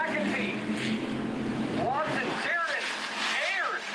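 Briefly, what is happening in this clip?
A field of hobby stock race cars running and revving around a dirt oval, the engine sound rising and falling continuously as the pack goes through the turns.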